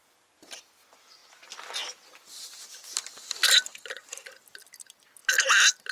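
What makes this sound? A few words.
fluid gurgling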